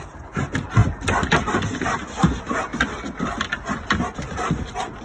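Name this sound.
dog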